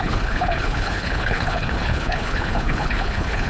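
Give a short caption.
Small backyard waterfall: water trickling steadily off a metal spillway, faint.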